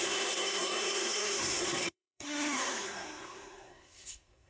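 Electric hand mixer running at speed, whipping a thick condensed-milk and butter cream. After a short break about two seconds in, it is switched off and winds down, its whine falling in pitch as it fades out.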